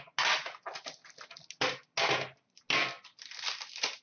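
Plastic packaging from a trading-card tin being torn and crumpled, in a string of short irregular crinkling bursts.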